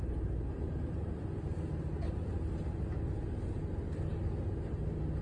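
A tour boat's engine running, a steady low hum.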